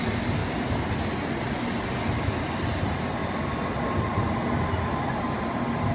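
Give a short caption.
N700A-series Shinkansen train pulling out of the station, its cars rolling past close by with a steady running noise and hum. It grows a little louder as the train gathers speed.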